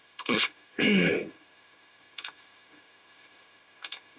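Computer mouse clicking in quick pairs a few times, and about a second in a person clears their throat.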